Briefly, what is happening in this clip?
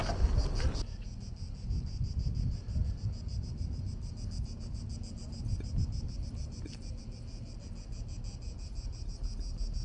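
A chorus of cicadas buzzing steadily in a high, fast-pulsing drone, the summer insect sound of a Mediterranean pine forest.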